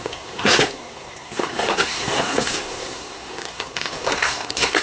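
Packaging and box contents being handled: intermittent rustling and crinkling with a few sharp clicks and taps.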